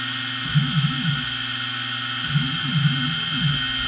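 Small CNC mill running: the spindle gives a steady high whine and hum, and twice the axis stepper motors sweep up and down in pitch as the machine makes a quick series of moves.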